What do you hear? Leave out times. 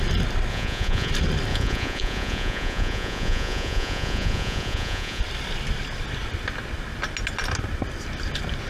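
Wind rumbling on the microphone over the running noise of the moving boat.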